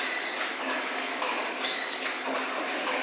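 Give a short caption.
Five-track vertical form-fill-seal liquor pouch packing machine running.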